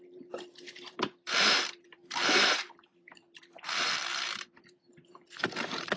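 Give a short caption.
Sailboat winch being ground to hoist a person up the mast on a halyard.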